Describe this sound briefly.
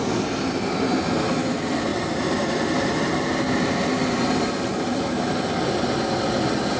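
JetCat P-60 model jet turbine running: a steady rushing roar under a thin high whine.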